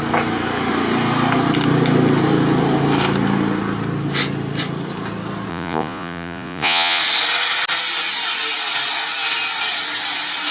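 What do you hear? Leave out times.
Angle grinder with a sanding pad running against a wooden sword handle, its high motor whine wavering in pitch as it bears on the wood.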